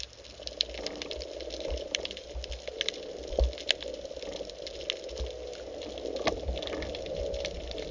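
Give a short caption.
Underwater sound heard through a camera housing: a muffled, wavering wash of water with frequent dull low thuds and scattered sharp clicks.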